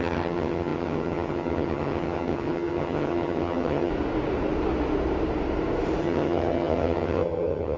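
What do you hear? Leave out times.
R62A subway car heard from inside as it runs along the track: a steady rumble of wheels and car body.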